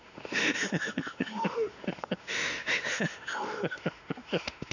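A winter swimmer sitting in near-freezing water, breathing hard in hissing puffs with short grunts and small clicks in between.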